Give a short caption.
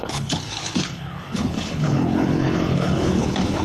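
Broken brick and concrete rubble being tossed out of a pickup truck bed, clattering and crashing onto a rubble pile in repeated irregular impacts.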